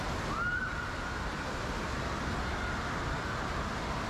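Indoor water park din: a steady wash of running and splashing water echoing through a large enclosed hall, with faint calls from children in the pools.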